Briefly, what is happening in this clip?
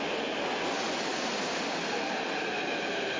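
Metro train pulling into the station: a loud rush and rumble of wheels on rails as the cars sweep past.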